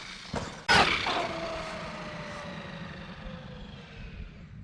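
Traxxas Maxx RC truck's electric motor and drivetrain: a sudden loud burst of throttle just before a second in, then a whine that falls steadily in pitch and fades over several seconds as the truck slows.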